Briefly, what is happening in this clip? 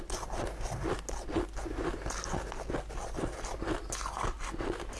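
Shaved ice being bitten and chewed: a dense, irregular run of small crackling crunches.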